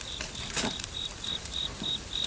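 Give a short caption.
Crickets chirping: a high-pitched, even, rapid pulse that keeps going without a break, with scattered sharp crackles and pops over it.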